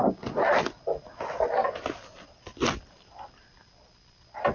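A small largemouth bass thrashing in a landing net at a canoe's side: irregular splashing and rustling, with a sharp knock about three seconds in and a louder burst near the end.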